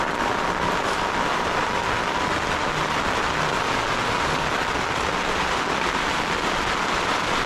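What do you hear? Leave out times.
Heavy rain falling steadily on tiled roofs and dense leaves, with rainwater running and dripping off the roof eaves.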